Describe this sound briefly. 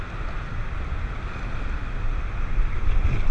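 Whitewater rapids rushing steadily past a small inflatable raft, with wind rumbling on the microphone.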